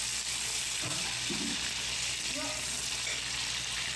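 Cheese frying in a pan, with a steady sizzle throughout.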